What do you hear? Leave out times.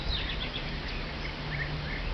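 A domestic cat meowing out of sight.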